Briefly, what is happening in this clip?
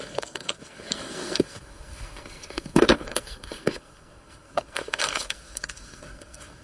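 Handling noises: scattered clicks and sharp knocks of objects being moved.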